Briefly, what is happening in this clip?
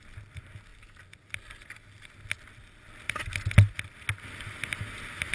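Skis hissing and swishing through deep powder snow, in surges with each turn.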